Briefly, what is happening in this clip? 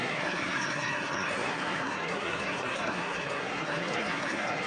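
Jet fuel rushing through the open refuel valves into the refuel manifold of a Boeing 737 NG during pressure refuelling as the tanks fill: a steady rushing noise.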